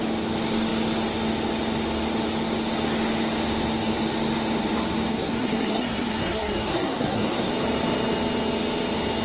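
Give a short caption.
Machinery in a PVD coating plant running with a steady drone: a constant hum with several steady tones over an even hiss.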